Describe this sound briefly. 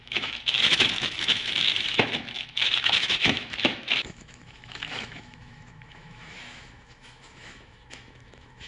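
Hand-work noises on car parts.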